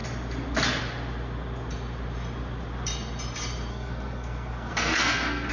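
Light-gauge steel studs and track knocked and slid into place overhead: two sharp metallic clanks with a short ring, about half a second in and near the end, the second loudest, with a few light clicks between them.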